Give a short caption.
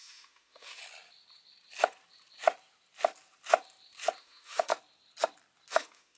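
Cleaver chopping green onions on a wooden cutting board: a single chop, a brief rustle.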